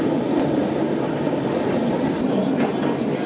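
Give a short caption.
Renfe UT-440 electric multiple unit heard from inside while running: steady rolling noise of wheels on rails, with some clicking over rail joints.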